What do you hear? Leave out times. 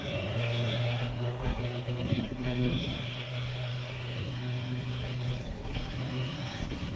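Car engine running under load on a chassis dyno.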